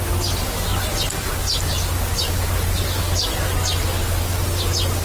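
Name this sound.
bird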